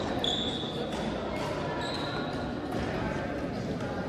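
Echoing gymnasium din of several badminton games: light racket hits on shuttlecocks and two short high squeaks of shoes on the court floor, one about half a second in and one about two seconds in, over children's voices.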